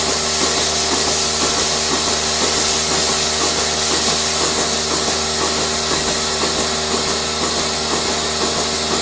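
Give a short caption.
Milking parlour machinery running steadily: the vacuum system hums and hisses while the milking units give a fast, even rhythmic pulsing.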